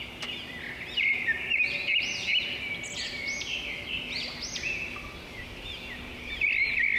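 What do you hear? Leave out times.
Birds chirping: many short, quick, high chirps that come in busy bursts, faint overall.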